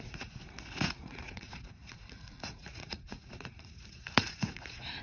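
Paper label band being torn off a rolled reusable bed pad: paper tearing and crinkling in irregular crackles, with sharper rips about a second in and near the end.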